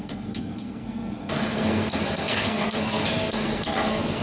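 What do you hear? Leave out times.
Pulsed jewelry laser welder firing on a gold ring.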